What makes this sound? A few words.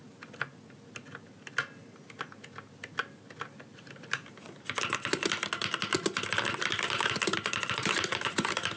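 mechanical keyboard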